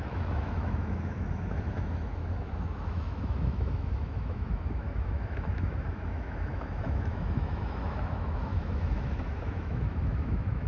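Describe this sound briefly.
Wheeling & Lake Erie EMD SD40-2 and SD40-3 two-stroke diesel locomotives pulling a freight train out of a yard.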